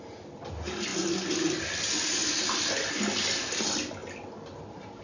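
Bathroom sink tap turned on, water running into the basin for about three seconds, then shut off.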